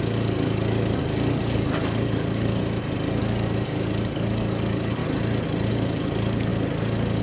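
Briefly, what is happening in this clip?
Harlan aircraft tug's engine running steadily under light load as it tows a wing jig out of a container on a strap.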